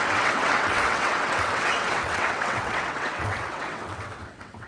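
Audience applauding in a hall, the applause fading away near the end.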